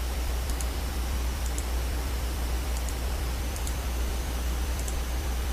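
Computer mouse buttons clicking, single or in quick pairs, about once a second, over a steady low hum and faint hiss of the microphone.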